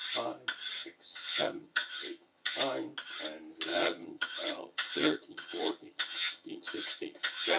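Silicon carbide sharpening stone stroked dry along a sickle's curved steel blade in quick, even scraping strokes, about three a second. The strokes hone the edge to raise a slight burr.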